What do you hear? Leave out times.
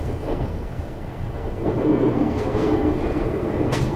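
Shinano Railway SR1 series electric train running at speed: a steady rumble of wheels on rail with a faint steady whine and scattered rail-joint clicks.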